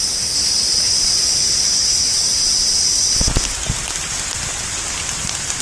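Steady, high-pitched insect chorus that cuts off abruptly about three and a half seconds in with a short dull thump. A faint hiss with scattered light ticks follows.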